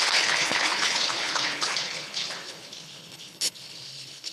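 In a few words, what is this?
applause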